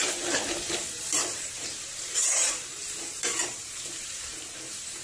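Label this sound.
stir-frying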